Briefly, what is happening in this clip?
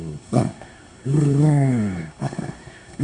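Small white dog growling while guarding its bone.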